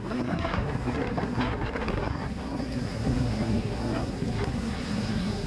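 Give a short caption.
FPV drone's electric motors and propellers humming at a steady pitch in flight, heard from the onboard camera, with wind buffeting the microphone.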